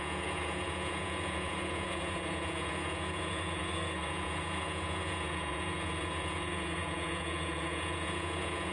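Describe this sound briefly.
Hexacopter's six electric motors and propellers whirring steadily in flight, heard through a camera fixed rigidly to the aircraft's frame.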